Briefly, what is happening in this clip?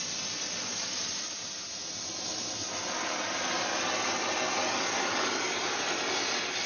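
Oxy-acetylene torch with a rosebud heating tip.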